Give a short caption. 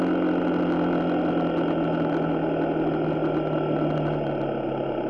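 Suzuki Gixxer 150's single-cylinder engine accelerating through the gears.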